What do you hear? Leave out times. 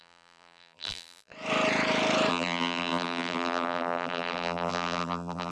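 A few faint clicks and one sharp click.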